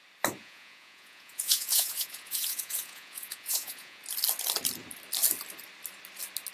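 Topps baseball cards being handled: a sharp click about half a second in, then a run of quick crackling and rustling from about one and a half seconds in until near the end.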